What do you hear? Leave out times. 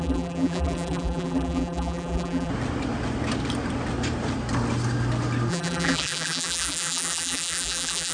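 Coin change machine dispensing coins into its metal hopper.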